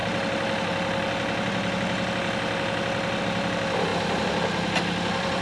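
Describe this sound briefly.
Kioti compact tractor's diesel engine running at a steady speed, with a steady whine above the engine note, while the loader picks up and raises an IBC tote full of firewood on its pallet forks.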